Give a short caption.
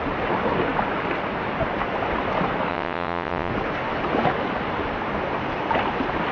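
Steady rush of river water with wind noise on the microphone.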